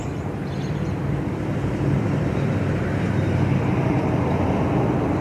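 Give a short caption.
Outdoor ambient sound of road traffic: vehicle engine noise swells and fades.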